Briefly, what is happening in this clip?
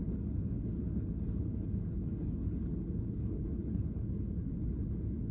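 Boeing 737-800 cabin noise from a rear window seat: a loud, steady rumble of the engines and passing air.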